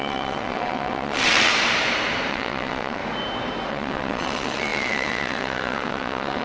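Seibu Ikebukuro Line electric train at a station platform: steady rumble, a sudden loud hiss of air about one and a half seconds in that dies away over a second or so, then a slowly falling whine.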